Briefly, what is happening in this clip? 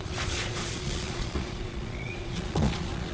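A few clicks and knocks of a Briggs & Stratton V-twin carburetor and a hand tool being handled on a towel-covered bench.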